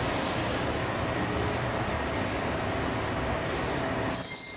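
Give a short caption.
Scheuchzer Grizzly 104 L rail-grinding train at work on the track, a steady grinding noise over a machine drone.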